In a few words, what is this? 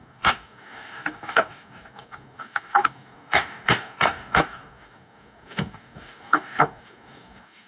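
hammer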